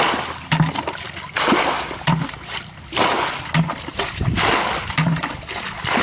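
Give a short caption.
Water bailed out of a muddy ditch with a plastic bucket.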